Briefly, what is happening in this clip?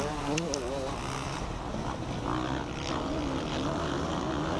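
KTM motocross bike engine at race pace, close to the microphone, revving up and dropping back over and over as the rider works the throttle and shifts gears.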